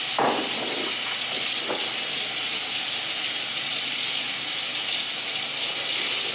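Tap water running steadily into a sink, with a sharp knock about half a second in.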